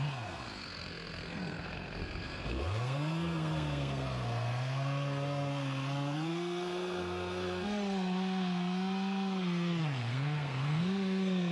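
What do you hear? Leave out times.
A hatchet knocks a few times on a plastic felling wedge in the back cut of a tree.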